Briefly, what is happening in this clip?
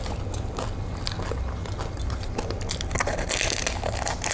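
Pani puri eaten close to the microphone: the crisp, hollow puri shells, filled with spiced water, crack and crunch as they are bitten.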